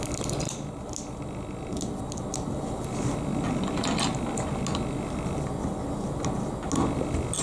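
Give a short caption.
Small LEGO plastic pieces being handled and pressed together, with scattered sharp clicks and light rattling.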